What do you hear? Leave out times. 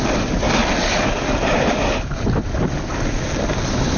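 Wind buffeting the microphone of a camera moving downhill, over a steady rumbling scrape of edges sliding across packed snow.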